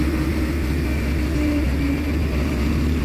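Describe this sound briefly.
Heavy truck's diesel engine running steadily with a deep, even rumble.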